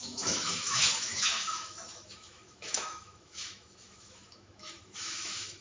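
Raw egg white trickling and dripping from a small hole in the shell into a stainless steel mixer-grinder jar, in uneven spells of splashing.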